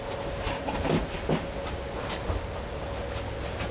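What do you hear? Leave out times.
Handling noise from a handheld camera as the person holding it moves.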